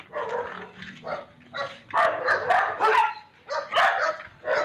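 A dog barking: a quick run of short barks starting about two seconds in.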